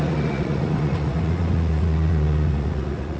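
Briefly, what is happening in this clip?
Truck engine starting.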